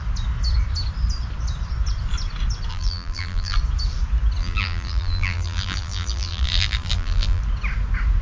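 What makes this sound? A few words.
bird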